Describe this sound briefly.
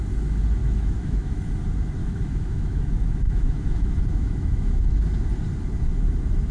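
Low, steady rumble of a Jeep Wrangler JL Rubicon crawling slowly over a rock obstacle.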